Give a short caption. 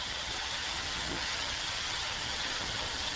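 Methi leaves and cubed potatoes sizzling steadily in hot oil in a pot.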